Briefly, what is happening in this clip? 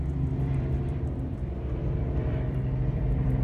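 A steady low engine hum.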